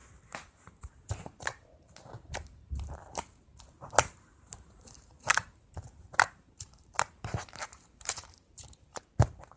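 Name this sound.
slime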